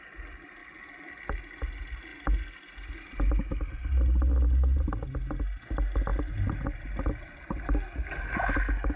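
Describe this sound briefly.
Underwater sound from a GoPro camera in its waterproof housing near a river bottom: a steady low rumble and hum, muffled, with many small clicks and knocks.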